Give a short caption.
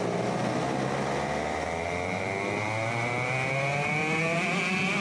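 Rok GP Senior two-stroke kart engines running at low, uneven revs.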